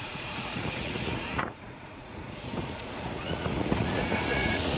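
Wind buffeting the microphone on the open deck of a heritage tram running along the track, over the rumble of the tram's wheels on the rails. The wind noise drops away briefly about one and a half seconds in.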